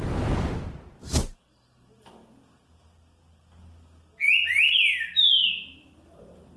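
Caged green-winged saltator (trinca-ferro) singing one short, loud phrase of three or four quick slurred whistled notes about four seconds in. Before it, about a second of rustling and a single sharp knock.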